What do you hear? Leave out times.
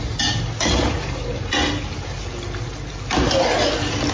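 Metal ladle stirring chicken masala in a large aluminium cooking pot: irregular scrapes and knocks of metal against the pot, over the sizzle of the masala frying.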